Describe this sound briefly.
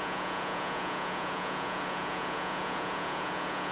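Old Meadows circular sawmill running under its belt drive, a loud steady machine hum with a constant low tone.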